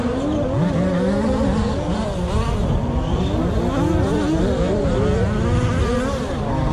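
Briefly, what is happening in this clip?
Several radio-controlled short course trucks racing, their motors overlapping, each rising and falling in pitch as they accelerate and brake around the track.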